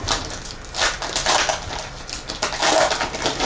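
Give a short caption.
Foil wrapper of a football trading-card pack crinkling as it is torn open and handled, in a few short rustling bursts.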